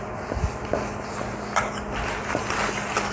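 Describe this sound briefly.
Hands mixing and rubbing dry whole-wheat flour and semolina with a little water in a stainless steel bowl: soft rubbing and squishing of crumbly dough, with a few scattered light knocks against the bowl.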